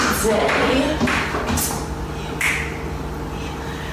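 A woman's voice, soft and broken into brief fragments, over a steady faint hum.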